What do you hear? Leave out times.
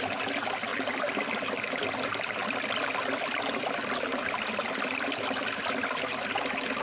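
Small stream running in little cascades over rocks and splashing steadily into a shallow pool.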